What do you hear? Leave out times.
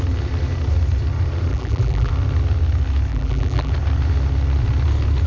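A vehicle's engine running steadily at low speed over a rough dirt track, with a deep, constant rumble underneath.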